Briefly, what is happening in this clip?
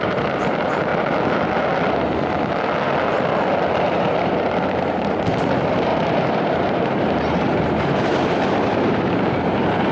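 New Year's fireworks going off all around, many bangs and crackles running together into a steady rumble.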